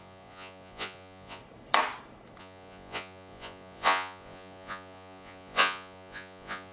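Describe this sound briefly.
Samsung Galaxy Z Fold 2 folding phone being opened and closed repeatedly.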